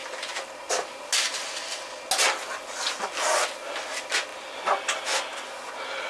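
Scattered handling noises: light rustles, clicks and knocks as a wicking mat is pressed down over a shelf trough and a plastic bucket is picked up, with a sharp click about two seconds in.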